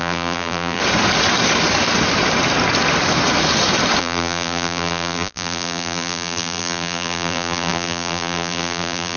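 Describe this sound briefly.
Steady sizzling hiss of mushrooms frying in a pan over a wood fire, broken by several abrupt cuts.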